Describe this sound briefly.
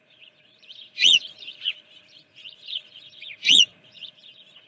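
Small songbirds chirping in quick, short, sharp notes, coming in busy clusters with brief lulls, over a faint steady hum.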